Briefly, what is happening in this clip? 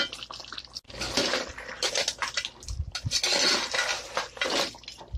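A spoon stirring and scraping mutton and ground spices around a cooking pot during the bhuna stage of a korma, with irregular metallic clinks, scrapes and a few dull knocks against the pot.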